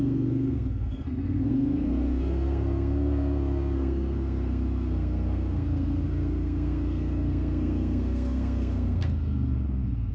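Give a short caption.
Off-road vehicle engine running on a trail under changing throttle, its pitch rising and falling.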